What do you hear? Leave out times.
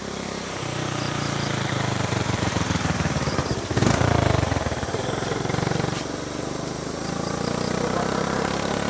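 A small engine running steadily with a low, even pulse.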